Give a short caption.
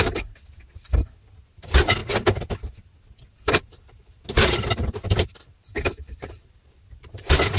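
Handweaving on an 8-shaft loom: wooden clacks and knocks of the boat shuttle passing through the shed and the beater packing the weft.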